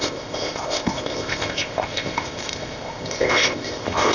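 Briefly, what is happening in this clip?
Chopsticks clicking and scraping irregularly against a small glass bowl as rice and food are shovelled from it, with a few brief ringing clinks of the glass.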